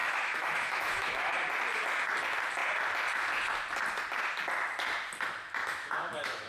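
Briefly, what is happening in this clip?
Table tennis ball pinging off the table and bats amid scattered clapping.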